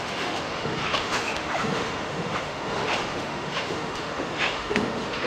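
Footsteps on a wooden floor and down a staircase: irregular short clicks, about one or two a second, over a steady room hiss.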